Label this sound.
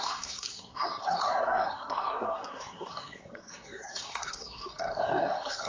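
chicken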